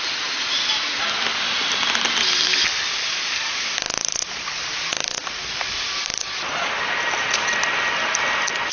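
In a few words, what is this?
knife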